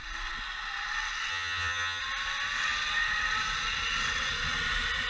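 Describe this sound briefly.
Zipline trolley pulleys running along the steel cable, with rushing wind on the microphone. The whine rises in pitch as the rider picks up speed and falls as the ride slows.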